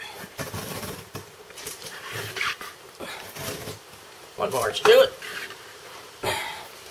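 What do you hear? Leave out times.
Two flat wooden boards rubbed hard back and forth against each other, rolling a cotton-and-wood-ash fire roll between them to make it smoulder.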